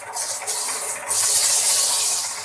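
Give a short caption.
Motor-driven wood lathe running with a steady hum while a hand-held tool rubs against the spinning wooden spindle, a hiss that breaks off briefly many times as the tool is lifted.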